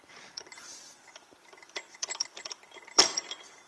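Metal-on-metal clicks and light clanks as the rotor of the Honda E-Drive hybrid transaxle's drive motor is slid down over its shaft and motor gear. A run of quick ticks comes about two seconds in, and one louder knock a little after three seconds.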